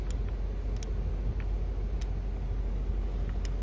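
The truck's 5.7-litre 350 V8 gasoline engine idling with a steady low rumble. A few faint clicks are heard as the liftgate control buttons are pressed.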